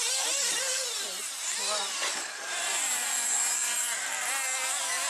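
Several nitro RC buggies and truggies racing on a dirt track, their small engines whining high and revving up and down as they go through the corners.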